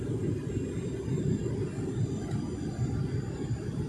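Steady low rumble of engine and airflow noise inside the passenger cabin of a Boeing 737-900ER descending to land.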